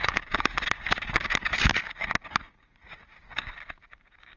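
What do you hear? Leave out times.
Wind buffeting and jolting rumble on a GoPro carried on a dog's back harness while the dog runs through grass.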